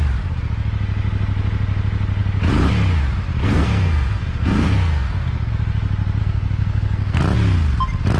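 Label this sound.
motorcycle engine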